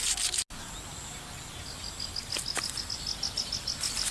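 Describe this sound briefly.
Open-air rural ambience.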